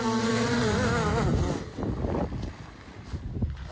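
Small quadcopter drone's propellers buzzing, a steady pitched whine that wavers slightly, then dies away about two seconds in as the drone is caught by hand.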